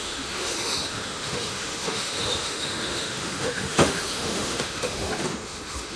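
1/10-scale RC buggies racing on a dirt track: a high whine of their motors over tyre noise, with one sharp knock about four seconds in.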